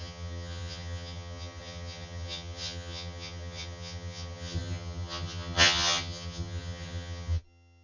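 Small metal nuts and washers clicking and clinking as they are handled and threaded onto a steel threaded rod, with a louder metallic clatter about five and a half seconds in. A faint steady hum runs underneath, and the sound cuts off suddenly near the end.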